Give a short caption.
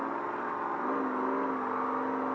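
Trophy truck's engine heard onboard at low speed.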